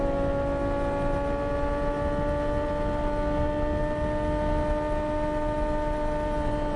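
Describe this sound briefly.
Yamaha R6's inline-four engine pulling at steady revs while riding, heard from the seat over a low wind rush.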